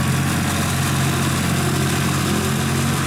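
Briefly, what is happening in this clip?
Compact tractor engine running steadily under load while the tractor drags its cage wheels and levelling board through a flooded rice paddy, with mud and water churning.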